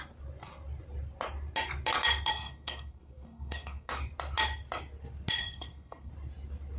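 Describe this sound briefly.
Metal spoon scraping and clinking against a ceramic bowl and a wire mesh strainer while grated potato is spooned into the strainer to press out its juice. The clinks come in short clusters of quick ringing taps.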